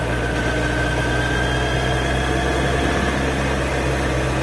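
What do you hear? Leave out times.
Kawasaki Z900's inline-four engine running at a steady, unchanging speed. Fainter tones rise and fall slowly above it.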